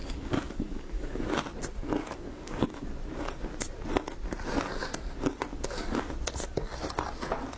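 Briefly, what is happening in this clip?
Shaved ice being bitten and chewed up close: a dense, unbroken run of sharp crunching snaps.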